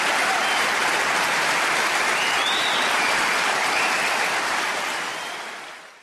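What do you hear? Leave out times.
Audience applauding steadily, with a few faint high calls over the clapping.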